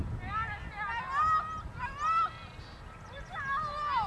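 Geese honking: a flock's overlapping calls in two bursts, the second near the end, over low wind rumble.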